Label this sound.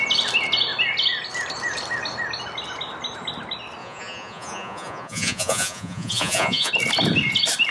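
footsteps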